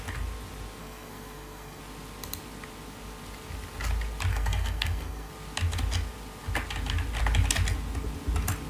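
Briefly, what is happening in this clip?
Scattered light clicks and taps in small clusters.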